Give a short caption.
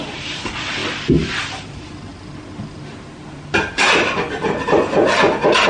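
Hand wallpaper scraper scraping stubborn bits of wallpaper backing paper off a wall in short, irregular strokes.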